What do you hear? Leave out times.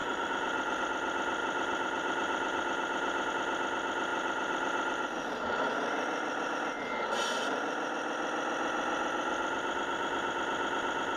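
Radio-controlled model truck driving with the camera on board: a steady, engine-like hum made of many tones.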